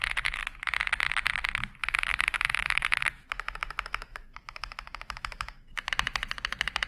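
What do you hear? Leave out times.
Fast typing on a Womier RD75 aluminum mechanical keyboard with its stock pre-lubed linear switches and pre-installed PE foam: a dense run of quick, higher-pitched clacks, similar to Legos.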